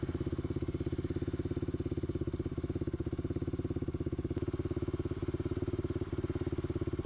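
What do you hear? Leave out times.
Kawasaki KLX 250's single-cylinder four-stroke engine running under way at a steady speed.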